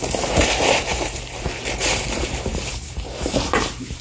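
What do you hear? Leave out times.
Soft crinkling and rustling of packing stuffing as gloved hands push it into a leather handbag, with a few light clicks and knocks.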